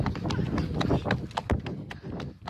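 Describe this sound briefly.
Running footsteps of the person carrying the phone: a quick irregular series of thuds and knocks, with a low rumble of air and handling noise on the microphone.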